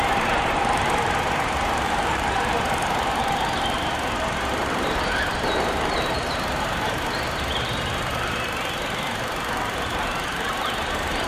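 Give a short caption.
Steady outdoor background noise: a low rumble under a hiss, with a few faint, brief high chirps or distant voices.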